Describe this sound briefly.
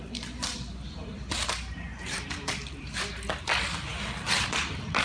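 Wet clay slapped and packed by hand into a wooden brick mould, a string of sharp wet slaps at irregular intervals, with a rasping sweep as the excess clay is scraped off the top of the mould.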